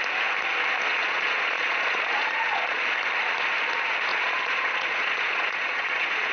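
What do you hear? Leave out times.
Large audience applauding steadily after a speech.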